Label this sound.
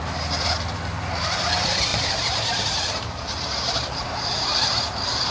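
RC car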